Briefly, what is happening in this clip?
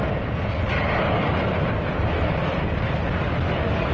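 Double-stack intermodal freight train's well cars rolling past, a steady rumble and rattle of steel wheels on the rails.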